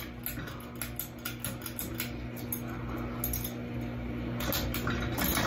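Light clicks and small metallic jingling from a ceiling fan's pull chain and pull-chain switch being worked by hand, over a steady low hum. The clicks come close together and are loudest near the end.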